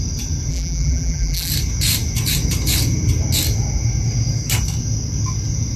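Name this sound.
ratchet wrench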